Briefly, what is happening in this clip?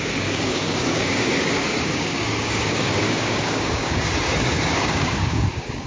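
Small waves washing onto a sandy beach, a steady surf noise, with some wind on the microphone.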